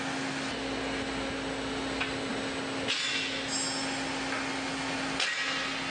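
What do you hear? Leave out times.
Kotec newRun5 CNC beam drilling and band-saw line running, with a steady machine hum and a few sharp metal clanks as the steel H-beam is fed and clamped.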